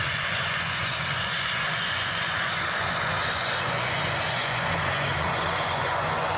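ATR 72 twin turboprop engines running as the airliner taxis past, a loud steady whine and hiss over a low hum.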